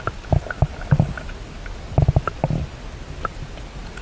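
Muffled underwater noise heard through a GoPro's waterproof housing: irregular low knocks and clicks, the loudest about a second in and just after two seconds.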